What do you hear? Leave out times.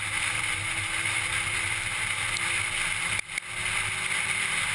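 A car driving on a winding road, heard from inside the cabin: a loud, steady rush of road and wind noise, under which the engine note rises slowly several times as the car accelerates.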